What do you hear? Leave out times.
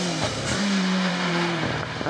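VW Golf Mk2 hillclimb race car in the two-litre touring class, its engine running hard at high revs. The pitch climbs and drops back over and over as it runs through the gears.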